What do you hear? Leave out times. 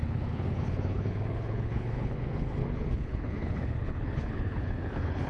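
Motorcycle riding at road speed, heard from a helmet-mounted camera: the Aprilia Caponord 1200 Rally's V-twin engine running steadily under a heavy wind rush on the microphone.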